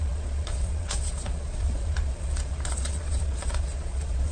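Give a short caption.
Metallized anti-static bag crinkling and rustling under the hands while a pen writes a label on it, in scattered small clicks and crackles.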